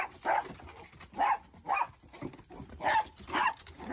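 A dog barking in play during a chase, a run of short loud barks about two a second.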